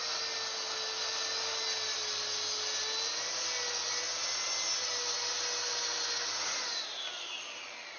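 Track saw cutting across a thick laminated hardwood tabletop, a steady saw whine whose pitch wavers slightly under load for about seven seconds. Near the end the cut finishes and the blade spins down, the pitch falling away.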